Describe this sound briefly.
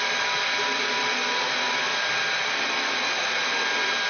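CNC milling machine running a G-code job: a steady high whine from the spindle, under lower stepper-motor tones that keep shifting in pitch as the axes move.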